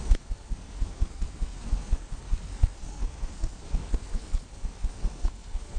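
Low, dull thumps several times a second, uneven in strength: a brush dabbing against a stretched canvas, which sounds like a drumhead.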